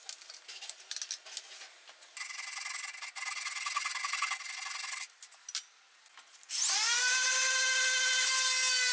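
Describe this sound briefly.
Wood pieces knocked and handled.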